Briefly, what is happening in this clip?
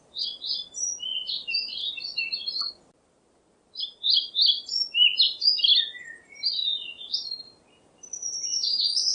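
Small songbirds singing.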